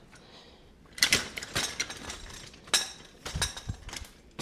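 Graco Pack 'n Play playard frame clicking and clattering as its top rails are pulled up and popped into their locks: a handful of sharp, scattered clicks and knocks.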